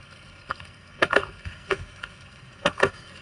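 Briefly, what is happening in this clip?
Computer mouse clicking: a handful of sharp clicks at irregular intervals, several of them in quick press-and-release pairs.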